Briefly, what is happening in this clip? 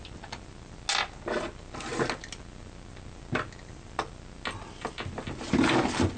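Small metal parts and hand tools being picked up and set down on a wooden workbench: scattered clicks, clinks and light knocks, with two brief rustling spells.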